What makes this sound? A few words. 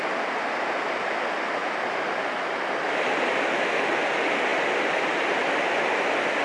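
river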